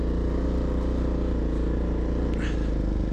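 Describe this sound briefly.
ATV engine running at steady revs, a low, even drone that holds one pitch, with rushing noise on the microphone.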